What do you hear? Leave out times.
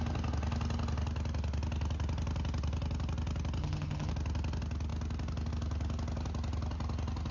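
Harley-Davidson SuperLow Sportster's air-cooled V-twin idling steadily, a continuous low engine beat.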